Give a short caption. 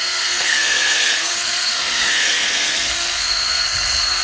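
Cordless drill running into a wooden pallet post in two long runs.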